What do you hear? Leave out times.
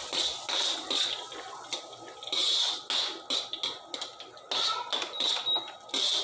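A steel spoon scrapes and clinks against a metal kadhai (Indian wok) as chopped cashews and almonds are stirred, frying in butter and oil with a light sizzle underneath.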